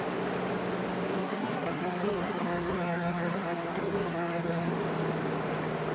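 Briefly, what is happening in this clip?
A passing container ship's engines and machinery droning steadily, a low hum that slowly sinks in pitch, over a steady rushing noise.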